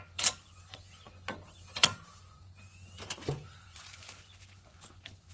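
Ratchet head of a long torque wrench clicking as a 17 mm hub-bearing bolt is drawn down toward 65 ft-lb. Single sharp clicks come a second or more apart, then a quicker run of clicks near the end.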